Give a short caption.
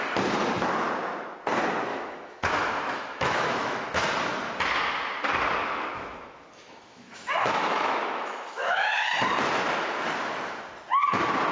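Electric guitars being smashed against the floor and struck with hammers: a rapid, irregular series of loud crashing hits, each ringing out and fading.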